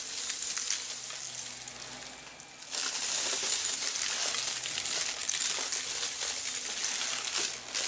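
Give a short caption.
Shark upright vacuum running on carpet: a steady motor hum under a loud airflow hiss, with a constant clatter of small clicks and rattles as confetti and small debris are sucked up. The hiss swells and dips as the head passes over and off the pile.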